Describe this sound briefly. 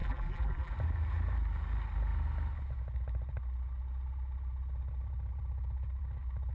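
Honda Rancher ATV's single-cylinder four-stroke engine running under load through mud and water, rising and falling with the throttle.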